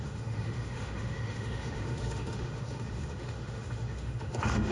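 Meat stew with tomato sauce simmering and sizzling in an open pressure cooker pot, a steady bubbling hiss. A short utensil clatter comes near the end.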